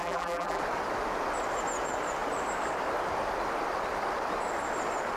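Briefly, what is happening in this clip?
Shallow mountain river running steadily over a stony bed, an even rushing sound, with small birds giving short, high chirps now and then.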